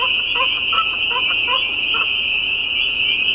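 Dense spring peeper chorus: a continuous wall of high peeping frog calls. Under it, another frog gives short, lower repeated calls about three a second, which stop about two seconds in.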